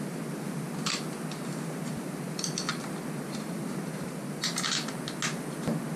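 Scattered sharp plastic clicks and clacks as an e-bike battery mount base is handled against the bicycle's down tube and bolted to the bottle-cage holes with a hex key: a single click about a second in, a few near the middle, and a quick run of clicks a little later.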